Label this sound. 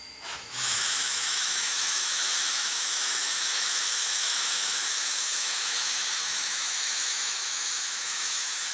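steam locomotive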